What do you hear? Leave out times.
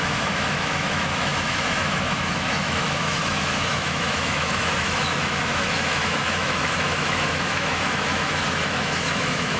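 Heavy diesel engines of Shantui crawler bulldozers and a tipping dump truck running steadily as the dozers push dirt. The engine note shifts now and then.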